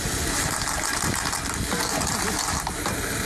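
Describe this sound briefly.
Wind rumbling on the microphone.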